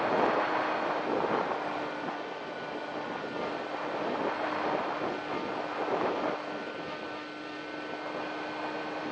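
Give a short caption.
Wind rushing and buffeting over the onboard camera's microphone of a Bixler RC plane in flight on a very windy day, with the steady whine of the plane's electric motor and propeller underneath.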